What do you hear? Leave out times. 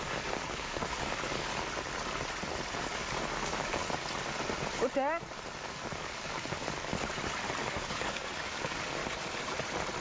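Heavy rain falling steadily on a waterlogged yard and its puddles.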